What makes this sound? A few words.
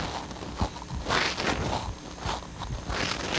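clothing rustle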